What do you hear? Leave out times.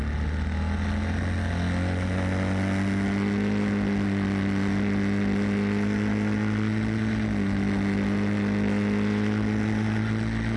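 Single-cylinder Briggs & Stratton flathead engine of a racing kart at full throttle, close to the engine.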